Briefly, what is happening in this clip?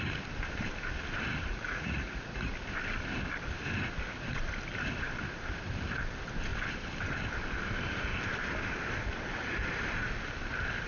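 Stand-up paddleboarding on the sea: water splashing and lapping at the board and paddle, with irregular knocks and splashes from the paddle strokes over a steady rush of water and light wind.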